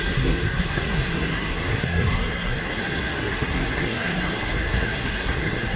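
Green Chinese passenger coaches rolling past: steady rumble and rattle of steel wheels on the rails, with a faint steady high tone over it.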